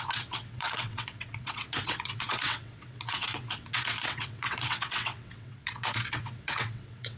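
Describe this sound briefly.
Typing on a computer keyboard, fast runs of keystrokes in several bursts with short pauses between them.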